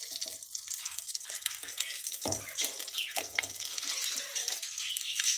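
Ghee sizzling as it melts in a hot kadhai: a steady crackling hiss, with a few louder pops.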